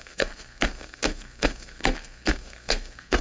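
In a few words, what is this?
footsteps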